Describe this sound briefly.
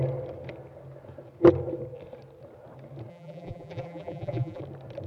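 Bicycle rattling over rough ground in a cyclocross race.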